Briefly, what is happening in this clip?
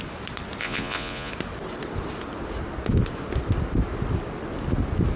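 Woodland camp ambience.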